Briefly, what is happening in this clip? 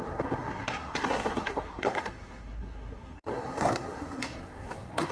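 Skateboard urethane wheels rolling on concrete, broken by sharp pops of the tail and slaps of the board landing, with longer scraping stretches of the board sliding along a ledge. The background changes abruptly several times.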